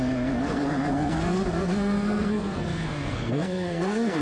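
Motocross bike engine running hard with the throttle worked, its pitch wavering and climbing, then dropping and rising sharply about twice near the end.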